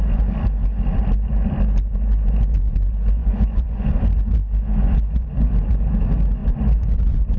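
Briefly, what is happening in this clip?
Road traffic on a dual carriageway, with cars and vans passing close by a moving bicycle, heard as a loud, steady low rumble. Wind buffets the handlebar camera's microphone with irregular thumps.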